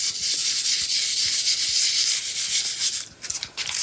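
Round stencil brush scrubbing paint through a plastic stencil onto paper: a faint, continuous dry rubbing for about three seconds, then a few separate short dabs near the end.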